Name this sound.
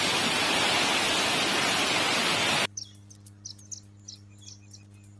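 river water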